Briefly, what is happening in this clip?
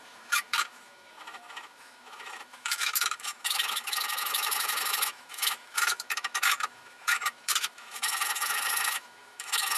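Hand file rasping on a metal pipe held against a vise, cutting keyway grooves.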